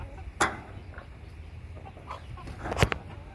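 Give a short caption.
Hens clucking softly.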